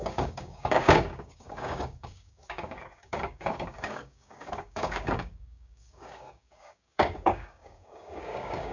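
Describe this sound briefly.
Irregular knocking, thudding and scraping on the snow-covered body of an old backhoe loader as a man works over its hood and engine area, clearing snow and handling its metal parts, in uneven bouts with short pauses.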